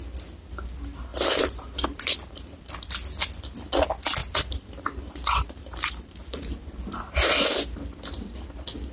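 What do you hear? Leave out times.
Close-miked eating sounds: chewing, biting and slurping spicy flat noodles and soft chicken feet, a string of irregular wet clicks and crackles with a few longer slurps.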